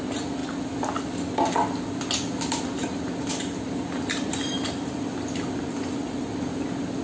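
Hand mixing and picking up food on a steel plate, with scattered clicks and taps of fingers against the metal, the loudest a pair about one and a half seconds in. A steady low hum runs underneath.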